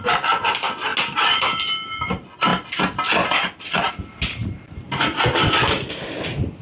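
Stiff steel putty knife scraping loose decorative plaster coating off a wall, in spells of rapid rasping strokes with short pauses between them. The coating flakes off easily because it is not bonded to the smooth layer beneath.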